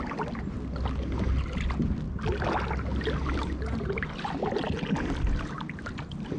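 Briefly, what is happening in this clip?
Kayak paddle dipping and splashing in calm lake water, with water dripping off the blades between strokes.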